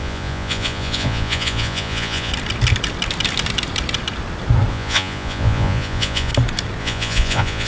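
Airsoft rifles firing, heard as many small sharp clicks in irregular clusters, with a few louder single snaps.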